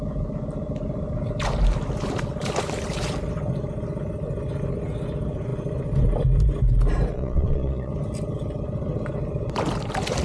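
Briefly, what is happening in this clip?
Outboard motor running steadily on a small boat.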